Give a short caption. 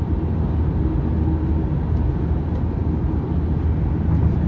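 Steady low rumble of road and tyre noise heard from inside a car cruising on a highway.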